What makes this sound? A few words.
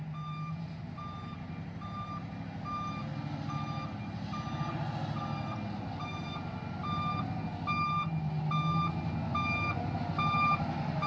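dump truck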